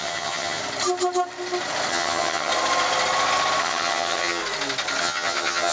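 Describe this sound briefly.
Classic truck engine running.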